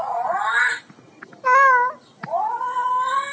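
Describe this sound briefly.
Recorded cat meows and long drawn-out yowls played back from a video, about six calls in a row.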